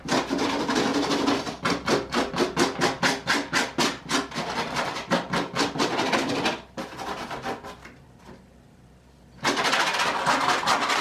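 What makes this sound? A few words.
scraping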